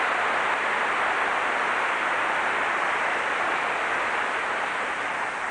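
Tennis crowd applauding: steady, dense clapping that eases off a little near the end.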